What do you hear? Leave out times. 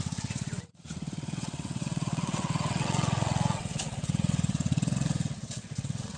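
Small commuter motorcycle engine working up a rough dirt track, the throttle opening and easing off several times.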